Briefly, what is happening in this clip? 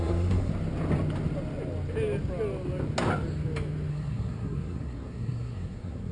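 Old Jeep's engine running at low revs as it crawls up a rock ledge and passes directly over the microphone.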